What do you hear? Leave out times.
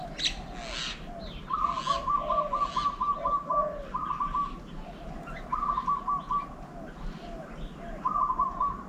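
Birds calling.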